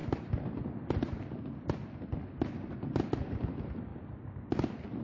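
Fireworks display: a dozen or so sharp bangs from bursting aerial shells at irregular spacing, a few a second, over a continuous low rumble.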